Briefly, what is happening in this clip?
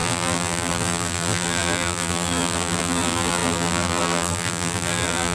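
Steady high-pitched insect chorus with soft, even blowing into a smouldering tinder bundle to coax the ember into flame.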